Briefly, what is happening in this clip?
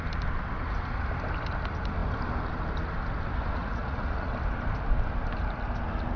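Water rushing and gurgling along the hull of a moving kayak as its bow cuts a wake, over a steady low rumble.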